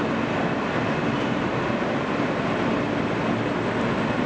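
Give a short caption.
An R160 subway car in motion, heard from inside the car: a steady, loud rumble and hiss of the wheels and running gear on the track.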